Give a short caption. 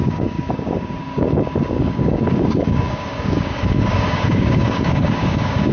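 Wind gusting on the microphone over the steady running of a digger derrick truck while its hydraulic boom is lowered and retracted, with a thin steady whine.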